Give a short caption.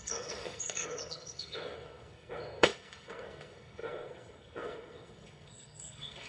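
Machete chopping and slashing at banana plants and dry banana leaves.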